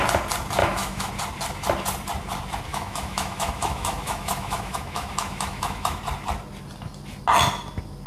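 Chef's knife rapidly mincing garlic on an end-grain wooden cutting board: quick, even knocks of the blade on the wood, about five or six a second, with a couple of louder knocks near the end.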